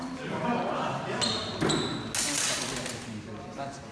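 Steel training swords clashing twice in quick succession, each with a brief metallic ring, then a louder sharp impact about two and a half seconds in, echoing in a large hall.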